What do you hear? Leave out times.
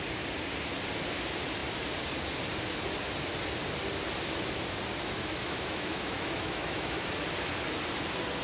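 Large waterfall in full flow after rain, a steady rush of heavy falling water.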